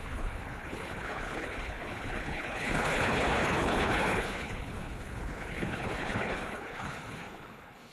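Ocean surf: waves washing in, one swelling to its loudest about three and a half seconds in and a smaller one later, fading out near the end.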